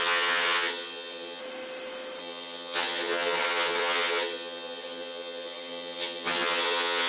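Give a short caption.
MIG welding arc crackling and sizzling on steel exhaust pipe, fed by a Weldpro MIG 155 welder.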